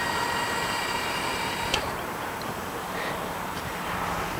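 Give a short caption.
Electric engine-hatch lift motor on a boat whining steadily as the hatch rises.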